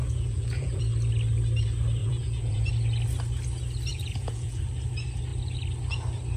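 Short high chirping calls from small animals, repeating every half second or so, over a steady low hum.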